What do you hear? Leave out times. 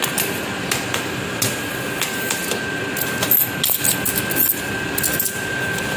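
Steady room hum with a thin, steady high whine, broken by scattered light clicks and rustles from banknotes and paper sheets being handled at a counter.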